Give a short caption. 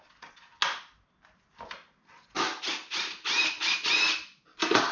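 Hand ratchet wrench clicking as bolts are run in and tightened: a few single clicks.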